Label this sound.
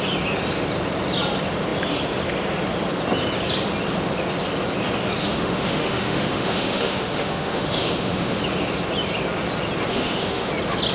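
outdoor ambience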